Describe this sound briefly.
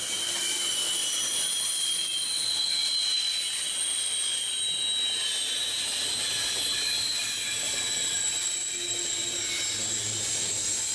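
Freight train wheels squealing against the rail on a sharp curve as the cars roll past: several high-pitched squeals overlap and shift in pitch over the steady rumble of the wheels.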